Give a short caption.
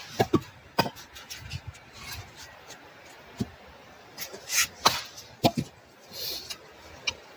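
Axe splitting birch firewood on a chopping block: a run of irregular sharp strikes and cracks as the logs split, with split pieces knocking and clattering together.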